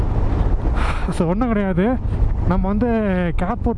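Motorcycle being ridden, its engine a steady low rumble under wind rushing over the microphone; a man's voice talks over it from about one and a half seconds in.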